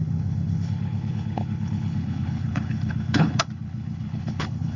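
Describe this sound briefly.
1992 Subaru Impreza WRX's turbocharged flat-four starting on the starter: a few clicks.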